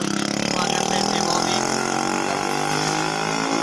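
A motor vehicle's engine passing on the road, its pitch falling in the first second as it goes by and then running fairly steady.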